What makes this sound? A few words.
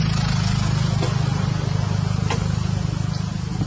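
vehicle engine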